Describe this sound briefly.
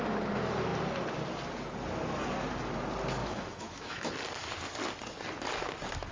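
Clark forklift engine running, its pitch rising and falling as it moves a pallet of seed bags.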